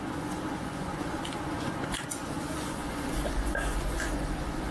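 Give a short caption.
Metal spoon clinking against a glass of milk.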